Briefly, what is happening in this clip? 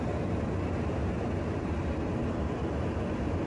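Steady in-flight drone of a KC-135 tanker's engines and airflow heard from inside the aircraft.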